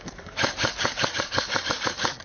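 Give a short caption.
Airsoft electric rifle firing on full auto.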